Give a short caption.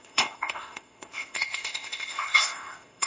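Kitchen handling sounds: a glass jar and its lid being opened and set down on a stone countertop, and wooden chopsticks being picked up. A series of sharp clicks and clinks.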